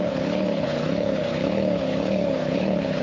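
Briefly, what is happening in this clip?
Side-by-side UTV engine revved up and down over and over as the bogged machine tries to drive out of deep mud, its wheels spinning.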